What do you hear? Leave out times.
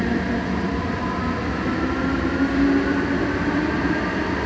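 Alstom Citadis Spirit light-rail car of Ottawa's O-Train Confederation Line running through a tunnel, heard from inside the car.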